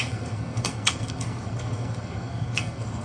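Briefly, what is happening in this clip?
Close-up chewing with lip smacks and wet mouth clicks: about five sharp, irregularly spaced clicks over a faint steady low hum.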